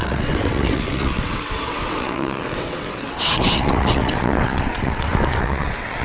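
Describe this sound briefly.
Wind buffeting the microphone over steady traffic noise from cars on the bridge.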